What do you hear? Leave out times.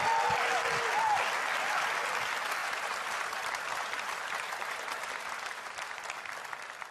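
Large audience applauding.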